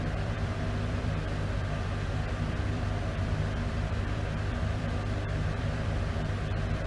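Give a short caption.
Bathroom exhaust fan running steadily: a constant low hum over the even rush of moving air.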